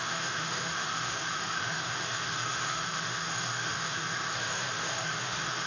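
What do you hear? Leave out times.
Hobao Hyper 21 three-port nitro engine running steadily at high revs.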